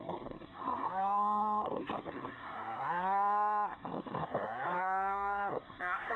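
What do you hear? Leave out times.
Cattle bawling.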